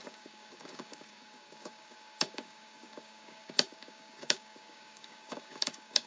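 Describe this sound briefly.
Kitchen knife dicing raw potatoes on a wooden cutting board: irregular sharp knocks of the blade striking the board, several of them clearly louder than the rest.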